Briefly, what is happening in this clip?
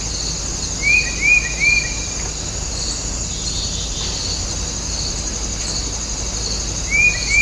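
Insects chirring steadily at a high pitch.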